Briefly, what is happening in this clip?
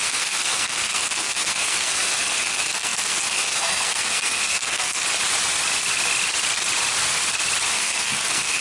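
Steady rain hiss with a frog calling over it: short rising chirps repeated in runs, with brief pauses between runs.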